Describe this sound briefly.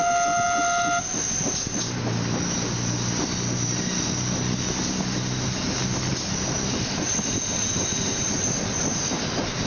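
Italian ALn 668 diesel railcar on the move.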